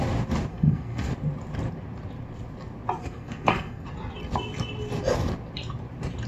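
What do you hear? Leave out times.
Close-miked eating of clams: wet chewing and slurping with frequent sharp clicks of shells and utensils against the dish.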